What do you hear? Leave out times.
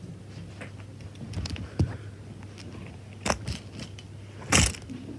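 Handling noise: scattered rustles, crinkles and light knocks as toys are picked up and moved close to the microphone.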